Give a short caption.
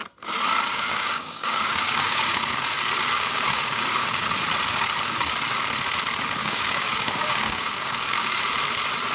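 Toy remote-control car's small electric motor and gears whining steadily as it drives, cutting out briefly a few times.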